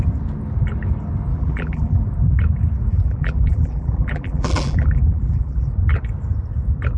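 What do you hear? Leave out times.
Gasoline poured from an upturned plastic bottle into a two-barrel carburetor to prime it, gurgling and dripping in short irregular pops over a low steady rumble.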